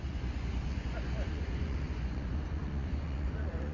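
Steady low rumble of idling truck engines, with a constant low hum underneath.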